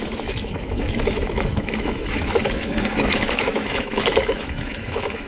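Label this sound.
mountain bike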